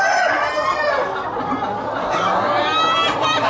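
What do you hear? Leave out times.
A flock of Jubilee Orpington chickens clucking and calling, many birds at once.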